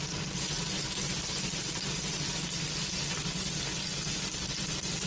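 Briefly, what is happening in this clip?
Diced white onion sizzling steadily in melted butter in a nonstick pan, with small pops and clicks scattered throughout and a wooden spoon stirring it at times.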